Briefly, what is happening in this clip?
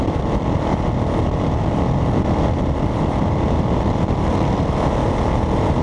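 A motor vehicle's engine running with road noise while driving: a steady, loud rumble.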